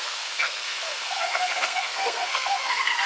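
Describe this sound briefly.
Steady hiss of running water in the rock pools at the top of a waterfall.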